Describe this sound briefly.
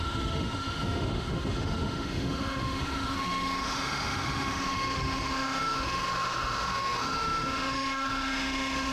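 Raptor 50 Titan radio-controlled helicopter in flight.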